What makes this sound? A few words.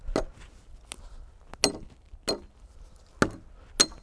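hatchet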